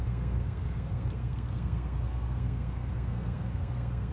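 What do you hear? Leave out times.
A steady low mechanical hum, like an engine or machine running, with a few faint clicks over it.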